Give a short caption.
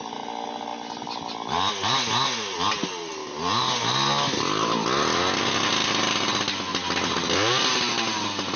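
Chainsaws: for the first part one runs steadily, quieter and further off.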